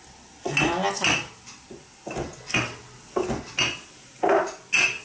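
Wooden rolling pin pushed back and forth over dough on a wooden chopping board: a string of about eight short rolling knocks at uneven intervals.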